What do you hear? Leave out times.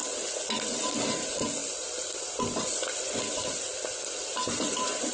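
Onions, green chillies and turmeric sizzling in hot oil in an aluminium pressure cooker while a steel ladle stirs them.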